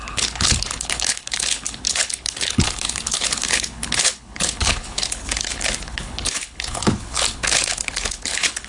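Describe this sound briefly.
Foil trading-card pack wrappers crinkling and rustling as they are handled and slit open with a knife: a dense, irregular run of crackles and tearing sounds.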